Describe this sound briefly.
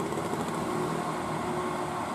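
Diesel engine of an old, sand-laden Mitsubishi Canter dump truck pulling hard up a grade.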